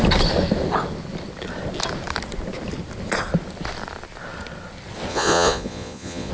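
Handling noise from a baitcasting rod and reel in a kayak: a few sharp clicks and knocks, then a short hissing rush about five and a half seconds in.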